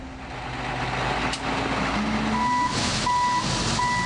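Wheel loader's diesel engine running, with its reversing alarm starting about two and a half seconds in: a single tone beeping about once every two-thirds of a second.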